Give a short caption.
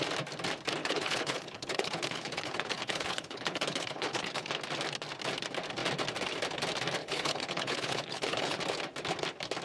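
Heavy rain and hail from a severe thunderstorm falling steadily: a dense, unbroken patter of countless small impacts.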